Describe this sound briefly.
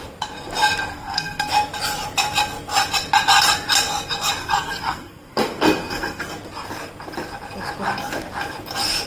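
Steel spoon scraping and rubbing around the inside of a frying pan, spreading oil to grease it, with occasional clinks of spoon against pan.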